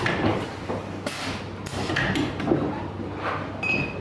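Champagne bottling and labelling line running: glass bottles knocking and clinking together as they move through the labeller and around the rotary table, with steady machine clatter. A short hiss a little over a second in, and a brief ringing clink near the end.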